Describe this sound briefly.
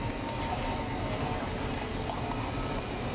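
A spoon scraping and clicking against an aluminium saucepan as celery root puree is stirred with butter, over the steady low rumble of a commercial kitchen.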